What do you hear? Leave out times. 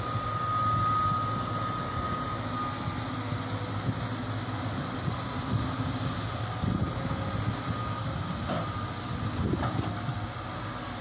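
Several Caterpillar hydraulic excavators working: diesel engines running steadily under load, with a thin high whine that fades in and out.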